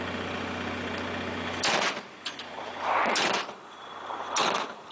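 A KTO Rosomak's 30 mm Bushmaster II autocannon firing single shots, three in a row about a second and a half apart, each sharp report followed by a short rolling echo. Before the first shot a steady low engine hum runs underneath.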